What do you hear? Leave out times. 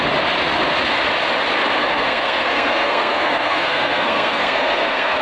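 Boeing 787-9's Rolls-Royce Trent 1000 jet engines in reverse thrust on the landing rollout: a loud, steady roar.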